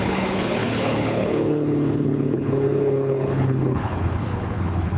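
A BMW E92 3-series coupe's engine under acceleration as the car pulls past and away. Its note holds steady for a couple of seconds, with a single sharp crack in the middle, then cuts off abruptly about three and a half seconds in. A lower, steady engine note from another car is left behind.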